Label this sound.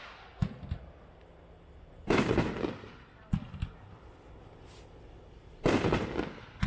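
firework cake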